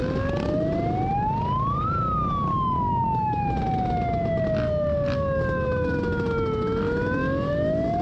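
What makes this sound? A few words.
siren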